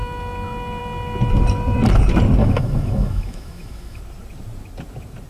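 A car horn blares steadily for about two seconds, then a loud crash of a vehicle collision cuts it off, followed by a short rumble and low road noise from the dashcam car.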